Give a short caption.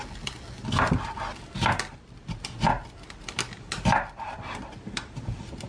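Chef's knife chopping red bell pepper on a wooden cutting board.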